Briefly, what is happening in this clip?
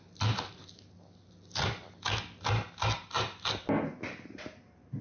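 Kitchen knife chopping fresh greens on a wooden cutting board: a few single strokes.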